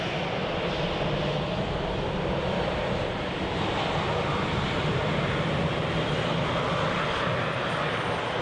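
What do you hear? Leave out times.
Jet airliner engines rumbling steadily as the plane comes in to land, with strong wind buffeting the microphone.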